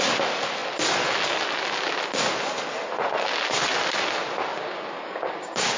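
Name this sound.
fireworks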